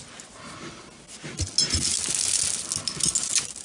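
Hands rummaging through a heap of costume jewelry: chains, beads and metal pieces clinking and rustling against each other, loudest through the middle.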